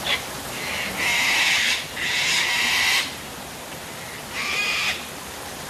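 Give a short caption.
Sulphur-crested cockatoos screeching.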